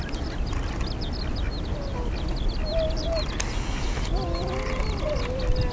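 Domestic ducks giving soft, low, wavering calls from about a third of the way in, over a constant stream of rapid high chirps from small birds and a low wind rumble.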